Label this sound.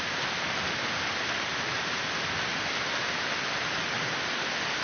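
rain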